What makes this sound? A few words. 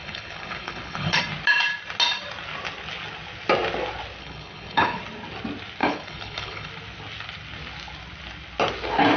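frying pan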